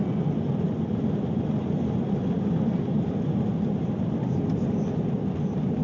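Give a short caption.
Steady roar of engine and airflow noise inside the cabin of an Airbus A320 airliner on approach, an even, deep rumble with no changes.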